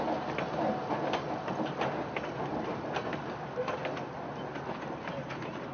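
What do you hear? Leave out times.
Passenger cars and caboose of an East Broad Top narrow-gauge train rolling slowly past, their steel wheels clicking and clunking over the rail joints. The sound eases off gradually as the train moves away.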